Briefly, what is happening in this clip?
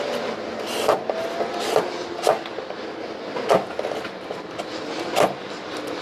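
Cordless drill-driver driving reused screws into a plastic plate, its motor whirring in short spurts. The bit slips out of the worn screw heads with a series of sharp clacks, cam-out caused by the recycled screws.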